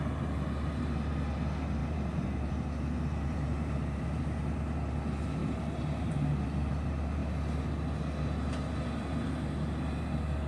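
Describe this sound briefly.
Diesel engine of a Bomag VDA 421 asphalt paver running steadily while paving, a deep, even drone, with a dump truck's engine just ahead.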